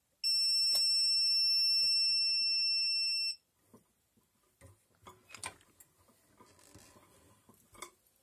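Heat press timer beeper sounding one steady, high-pitched beep for about three seconds, signalling the end of the 5-second press. After it, the press is opened with clicks, knocks and rustling.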